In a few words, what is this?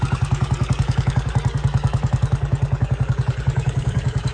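motorcycle engine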